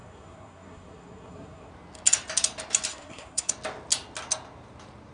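Ratchet strap being cranked tight: a quick run of sharp ratcheting clicks starts about one and a half seconds in and lasts about two seconds. It is the wheel tie-down being tensioned to secure a vehicle on a car-hauler trailer.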